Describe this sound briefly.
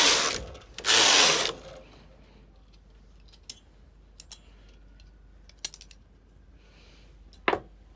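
Brother KH260 chunky knitting machine carriage pushed back and forth across the needle bed, knitting plain rows with the carriage set to normal knitting.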